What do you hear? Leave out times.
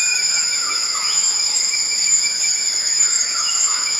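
Tropical rainforest insect chorus: a steady, loud, high-pitched drone of several insects singing at once.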